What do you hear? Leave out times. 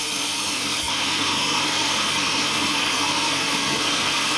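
Band sawmill running steadily as its blade cuts lengthwise through a teak log, the machine's drone mixed with a bright hiss of the blade in the wood.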